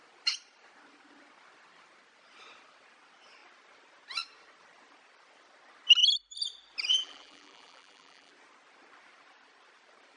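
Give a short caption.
Short, scattered bird chirps over a steady faint hiss.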